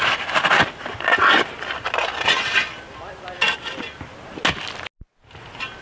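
Metal shovel scraping and scooping into dry, gravelly soil in three quick strokes, followed by two sharp knocks. The sound cuts out briefly near the end.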